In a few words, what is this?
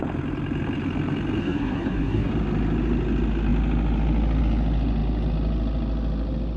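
car engine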